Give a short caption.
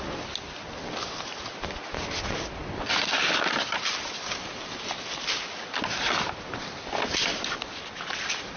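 Pruning shears snipping at irregular intervals as orange stems are clipped, with brief rustling of leaves and grass between the faint, sharp clicks.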